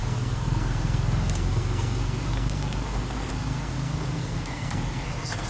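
Keys of an HP ProBook 450 G3 laptop keyboard clicking faintly in short runs as a command and a string of digits are typed, most densely near the end, over a steady low hum.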